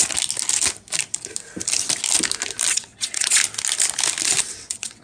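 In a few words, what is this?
foil wrapper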